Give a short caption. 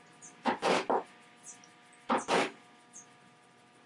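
A soft-faced mallet tapping the dented metal tail cup of a carriage lamp over an anvil, to knock out a caved-in dent.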